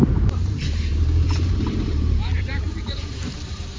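Car cabin noise while driving: a steady low engine and road rumble heard from inside the car, easing off toward the end as the car slows in traffic.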